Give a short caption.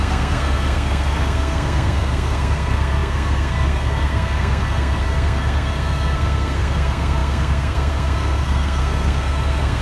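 Helicopter cabin noise in flight, heard from inside: a loud, steady low drone from the rotor and engine with faint, steady high whining tones above it.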